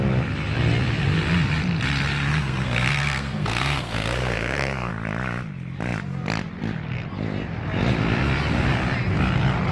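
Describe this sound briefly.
ATV quad engines revving hard under full throttle up a steep dirt hill climb, the pitch rising and falling as the rider works the throttle.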